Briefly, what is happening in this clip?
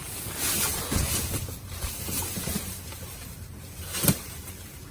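Plastic bags, foil gift wrap and cardboard boxes crinkling and rustling as gloved hands rummage through them, in irregular bursts with a couple of sharper knocks.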